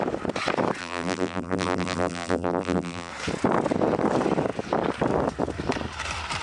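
Inline skate wheels rolling over rough concrete: a continuous gritty rolling noise broken by frequent small clicks and knocks.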